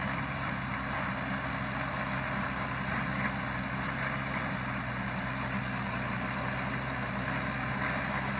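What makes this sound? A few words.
tractor engine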